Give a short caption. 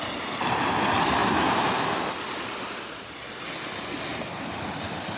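Small Gulf of Mexico waves breaking and washing up a sandy shore at the water's edge.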